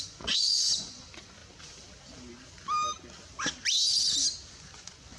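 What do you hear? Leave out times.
Baby long-tailed macaque crying in distress: repeated high-pitched screams, many sweeping sharply upward in pitch, one after another with short gaps between.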